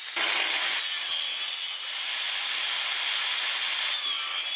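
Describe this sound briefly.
Benchtop table saw ripping pine boards into strips: a dense, high-pitched cutting noise with the motor's steady whine, breaking off abruptly several times.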